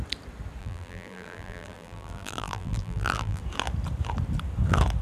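Slate pencils bitten and chewed right at a clip-on microphone. Quiet chewing gives way, a little under halfway in, to about five sharp, brittle crunches as pieces snap between the teeth.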